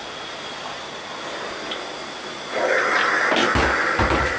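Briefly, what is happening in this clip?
Pressing fabric with a hand iron: mostly quiet with a few small clicks.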